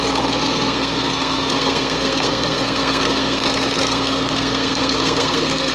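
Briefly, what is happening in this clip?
Concrete mixer truck's diesel engine running steadily as the truck discharges wet concrete down its chute, with hoes and shovels scraping through the concrete.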